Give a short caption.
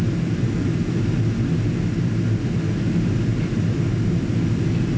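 Steady low rumble of engine and airflow noise inside the cabin of a Boeing 777-200ER in flight on approach.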